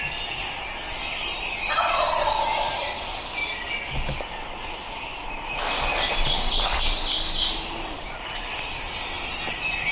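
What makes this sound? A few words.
turkey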